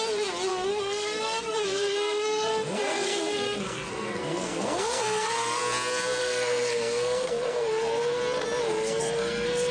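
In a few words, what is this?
race car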